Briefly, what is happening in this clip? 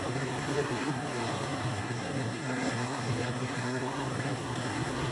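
Lennox G40UH gas furnace with its draft inducer motor running steadily.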